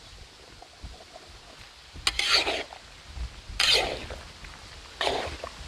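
A metal spatula stirring a large metal kadai full of raw banana slices in gravy, scraping and turning them in four short strokes about a second and a half apart, starting about two seconds in.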